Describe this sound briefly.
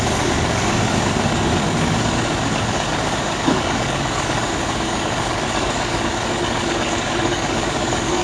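Demag AC 615 all-terrain crane's diesel engine running steadily with a low rumble.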